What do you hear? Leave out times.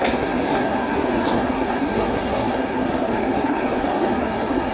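Steady whooshing background noise, with a few faint clicks.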